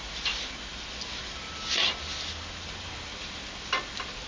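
Small plastic cable-gland fittings being handled and pushed onto a pump's power cable: a rustle at the start, then a few light clicks and taps, the sharpest about one and a half seconds in and two softer ones near the end.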